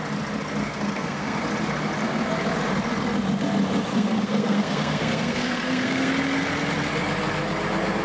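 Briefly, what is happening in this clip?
Ikarus 260 city bus's Raba-MAN D2156 six-cylinder diesel running as the bus comes closer and grows louder. Its pitch falls as it eases off.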